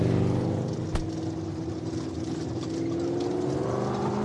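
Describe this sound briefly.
Beach buggy engine running at a steady pitch while driving, heard from on board.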